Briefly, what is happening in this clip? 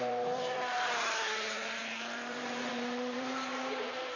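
MotoGP racing motorcycles, 800cc four-stroke prototype engines, at high revs as they pass close by at speed.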